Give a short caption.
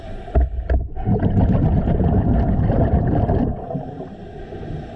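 A scuba diver breathing underwater through a regulator: long exhalations of bubbles rumbling and gurgling, alternating with short hissing inhalations, about five breaths in a slow, even rhythm.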